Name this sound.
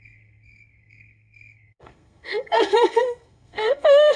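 cricket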